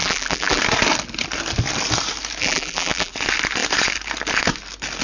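Foil wrappers of 2020 Donruss Optic trading card packs crinkling and crackling as they are handled in the hands, with many sharp crackles throughout.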